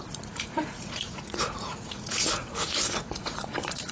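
Close-miked chewing of braised chicken and glass noodles: irregular wet mouth smacks and clicks, a few louder ones near the middle.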